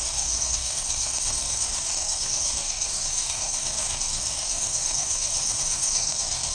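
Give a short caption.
Danni #1 model horizontal steam engine, built from a Bengs kit, running fast on steam from a small horizontal boiler. It gives a rapid, even run of ticking exhaust beats over a steady steam hiss.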